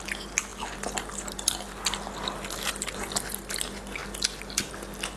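People chewing and biting fried chicken nuggets and rice paper rolls close to the microphone: many small, wet mouth clicks, over a faint steady hum.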